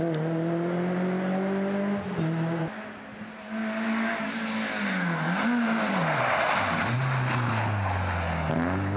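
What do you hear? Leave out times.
Small front-wheel-drive rally cars, a Peugeot 205 and Renault Clios, driven flat out on a stage: engines revving hard, the pitch climbing and dropping through gear changes and lifts for corners, with tyres squealing.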